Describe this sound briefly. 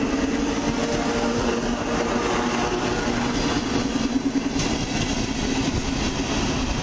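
Electric multiple-unit commuter train passing close by.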